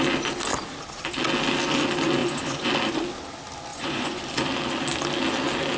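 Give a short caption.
A thin stream of water running from a bathroom faucet into the sink, a steady trickle with a few scattered small clicks and splashes.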